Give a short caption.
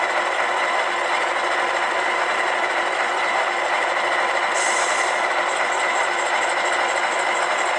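LokSound 5 sound decoder in an HO-scale model EMD E9 locomotive playing a steady diesel idle through the model's small speaker, thin and without deep bass.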